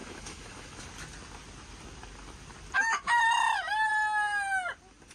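A rooster crows once, about two and a half seconds in: a loud call of about two seconds that holds its pitch and drops off at the end, over the steady hiss of heavy rain.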